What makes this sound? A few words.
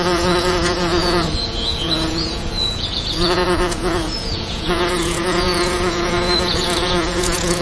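bee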